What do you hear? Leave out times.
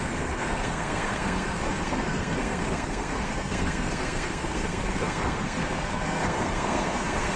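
Indian Railways express train running along the track, a loud, steady noise of wheels on rails and coach movement.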